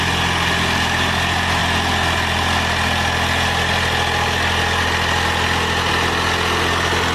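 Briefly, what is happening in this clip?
Mahindra 3525 tractor's three-cylinder diesel engine running steadily.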